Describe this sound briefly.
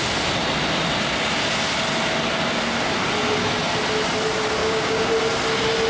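Jet engine noise from a landing Airbus A380, a steady, loud rush with faint steady tones.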